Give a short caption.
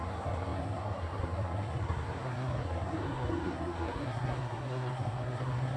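Freight wagons rolling past on the rails, the sound slowly fading as the train draws away.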